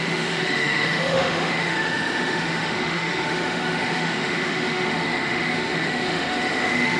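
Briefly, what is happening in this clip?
LVT flooring production line machinery running: a steady mechanical noise with a held high whine over several lower steady hums.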